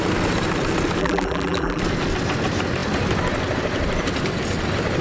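Miniature steam road vehicles running past in a slow parade: a steady mechanical running and clatter with a few light clicks.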